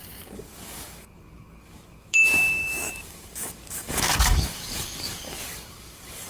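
A single high ding that holds for under a second about two and a half seconds in, then a short loud rush of noise with a low thump about four seconds in.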